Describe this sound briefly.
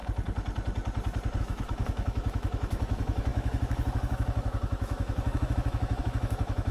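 Yamaha Serow 250's air-cooled single-cylinder four-stroke engine running at low, steady revs as the trail bike is ridden.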